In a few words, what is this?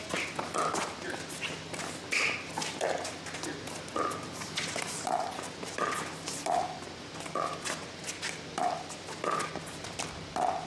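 pickleball paddle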